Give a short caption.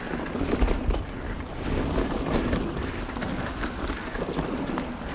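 Mountain bike rolling along a dirt trail: tyre noise and rattling knocks from the bike, with wind rushing over the microphone.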